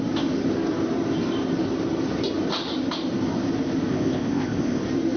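Steady, loud rumble of a commercial wok station's gas burner and extraction running, with a metal ladle clinking against the wok once about half a second in and three times around two and a half seconds in.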